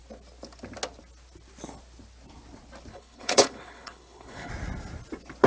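Knocks and clicks of rubber condensate hoses and plastic fittings being handled and reconnected on a furnace's inducer housing and condensate trap, with a sharp knock about three and a half seconds in, a low rumble just before five seconds, and two quick knocks near the end.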